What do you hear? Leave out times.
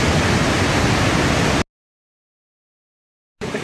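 Flash-flood waterfall of muddy water pouring down a rock canyon: a steady, loud rush of falling water.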